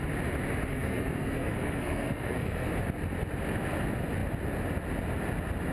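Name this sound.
ATV engine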